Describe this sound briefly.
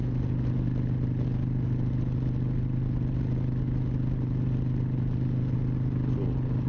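2004 Harley-Davidson Dyna Wide Glide's air-cooled Twin Cam 88 V-twin running steadily at highway cruising speed, with wind rushing over the bike.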